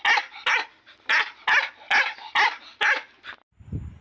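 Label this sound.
dog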